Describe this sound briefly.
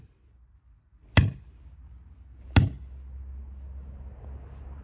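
Sledgehammer striking a steel splitting grenade (cone-shaped wedge) set in an ash log, giving sharp metal-on-metal clanks with a brief ring.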